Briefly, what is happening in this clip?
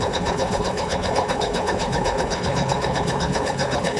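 CNC milling machine spindle turning an 11-inch fly cutter bar at 520 rpm, taking a light rough cut across the face of a cast aluminum plate.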